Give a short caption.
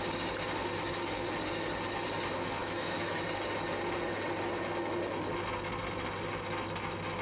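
Metal-working lathe: a few clicks and knocks as a round blank is fitted in the four-jaw chuck.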